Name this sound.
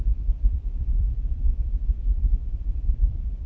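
background noise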